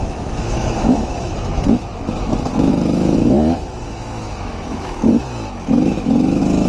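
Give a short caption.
KTM 250 EXC enduro motorcycle engine revving in short, uneven throttle bursts at slow trail pace.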